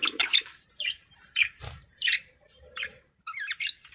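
Budgerigars chirping in short, scattered calls.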